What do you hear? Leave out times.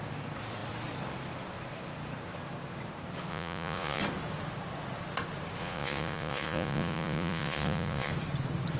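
Meat cleaver chopping through a pork carcass.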